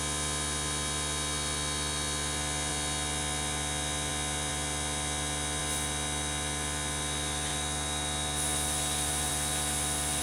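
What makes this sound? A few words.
air compressor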